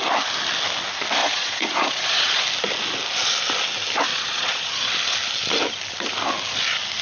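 Onion-spice masala with chopped tomato sizzling steadily as it fries in a clay pot. A spatula scrapes and stirs through it, with about seven separate scrapes against the pot.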